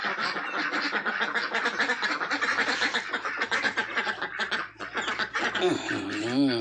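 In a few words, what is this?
duck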